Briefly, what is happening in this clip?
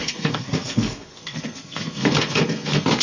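Phillips screwdriver working a motherboard screw out of a computer's steel chassis: a run of small irregular clicks and scrapes of the driver and screw.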